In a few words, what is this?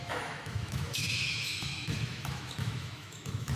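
basketball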